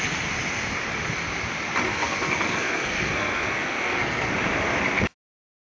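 Steady rushing street noise of traffic on wet roads and wind, with a single sharp knock about two seconds in. The sound cuts out completely for about half a second near the end.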